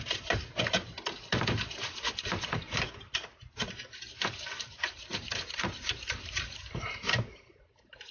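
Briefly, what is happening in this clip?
Irregular clicks, taps and knocks of gloved hands fitting a liquid cooler's pump head and its mounting bracket over the CPU.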